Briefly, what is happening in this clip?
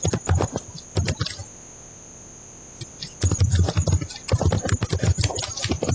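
Typing on a computer keyboard: bursts of quick keystrokes with short pauses between them.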